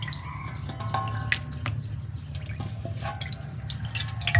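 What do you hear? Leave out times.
Liquid batter dripping and splashing in a wok as chicken pieces are dipped, stirred by hand and lifted out, in many small irregular drips and plops.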